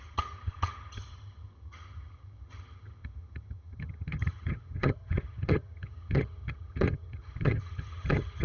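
Footsteps of a person wearing the camera, on a concrete floor: evenly paced thuds about one and a half a second, starting about three and a half seconds in and growing louder, over a faint steady hum. Two sharp clicks about half a second in.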